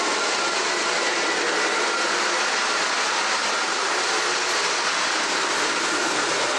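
Lionel O-gauge model freight train rolling past close by, a steady rushing hiss and rumble of metal wheels running on the track.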